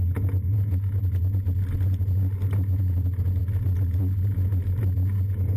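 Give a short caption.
Steady, loud low rumble of wind buffeting and road vibration on a seat-post-mounted GoPro Hero 2 on a moving bicycle in strong wind, with the engines of city buses, vans and taxis close by.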